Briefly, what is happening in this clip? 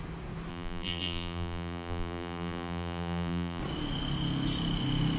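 Road traffic.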